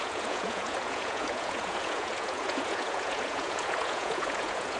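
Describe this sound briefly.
Shallow river rushing steadily over cobbles and riffles.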